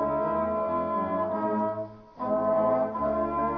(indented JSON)
{
  "title": "Speeches and Brass Band Bad Orb Part 2 - 2018 Gedenken an das Progrom 1938 Teil 2",
  "date": "2018-11-09 18:25:00",
  "description": "Brass band and speeches in front of the former synagoge to commemorate the progrom in 1938 that expelled the jews from the small town Bad Orb, this year with a reflection on the World War One. Part two.\nRecorded with DR-44WL.",
  "latitude": "50.23",
  "longitude": "9.35",
  "altitude": "177",
  "timezone": "Europe/Berlin"
}